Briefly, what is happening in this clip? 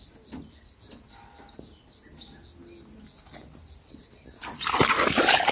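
African wild dogs close by.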